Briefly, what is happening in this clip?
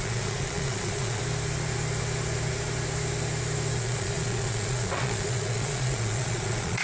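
Steady low hum and hiss of machine-shop equipment, unchanging throughout.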